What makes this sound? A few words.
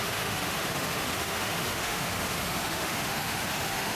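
waterfall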